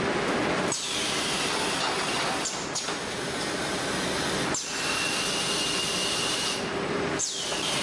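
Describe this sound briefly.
Plastic-film shrink wrapping machine running: a steady mechanical hum.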